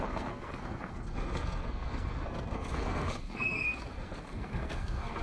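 Commencal Supreme DH 29 downhill mountain bike ridden fast down a rough, holed dirt track: steady rumble of the tyres on dirt and rattle of the bike, with knocks over the bumps and wind on the camera. A brief high squeak sounds a little past the middle.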